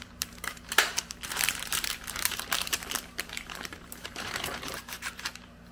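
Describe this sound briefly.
Glossy plastic food bags of seafood balls and fish balls crinkling and rustling in irregular bursts as they are cut open and handled, over a steady low hum.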